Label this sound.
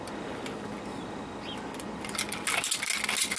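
knife glove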